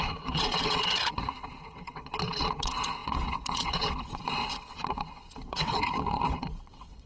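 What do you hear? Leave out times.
Rustling and scraping of dry brush and branches brushing past the rifle as the player pushes through undergrowth, with footsteps on crusted snow and dead leaves.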